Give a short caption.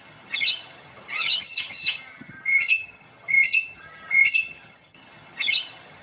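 Magpie-lark calling.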